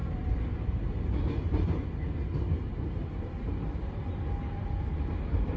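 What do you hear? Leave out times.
Bucharest Metro train running between stations, heard from inside the carriage: a steady low rumble of wheels and running gear.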